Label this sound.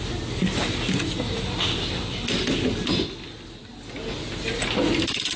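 ratchet wrench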